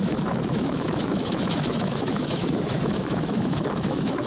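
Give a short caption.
Steady rushing noise of strong storm wind on the microphone.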